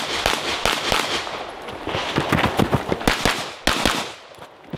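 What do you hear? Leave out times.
Rapid strings of pistol shots during a practical-shooting stage run, fired mostly in quick pairs and clusters of several shots, with short pauses between groups as the shooter moves between positions.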